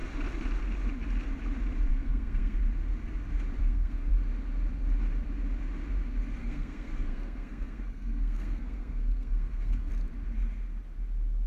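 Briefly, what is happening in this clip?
Toyota Land Cruiser driving over desert sand.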